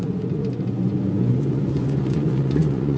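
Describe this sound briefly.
A car's engine and road noise heard from inside the cabin as the car drives off, growing slowly louder.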